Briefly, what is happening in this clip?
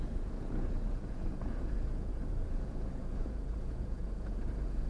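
4x4 vehicle crawling slowly over a rocky track, heard from inside the cab: a steady low engine rumble.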